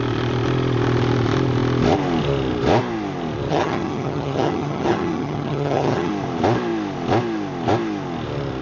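2022 Ski-Doo Freeride 850 E-TEC two-stroke twin fitted with a GGB Mountain Can exhaust, running steadily at idle and then blipped about ten times in quick succession, each rev a sharp rise and fall in pitch.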